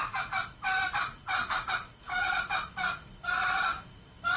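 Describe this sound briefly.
Male green junglefowl calling.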